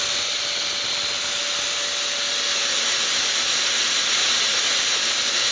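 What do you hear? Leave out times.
Bench belt sander running steadily while the rifle's charging-handle block is held against the belt to sand it down.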